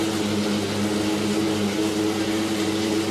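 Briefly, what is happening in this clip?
Tabletop wet grinder running steadily: its motor hums while the stone rollers turn in the steel drum, grinding soaked idli rice into batter.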